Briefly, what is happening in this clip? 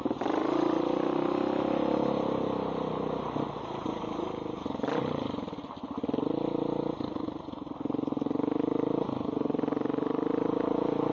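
1985 Honda XR350R's single-cylinder four-stroke engine, fitted with a loud exhaust pipe, running steadily as the bike is ridden. It fades gradually.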